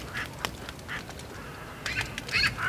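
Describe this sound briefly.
Magpies chattering: harsh calls in several short bursts.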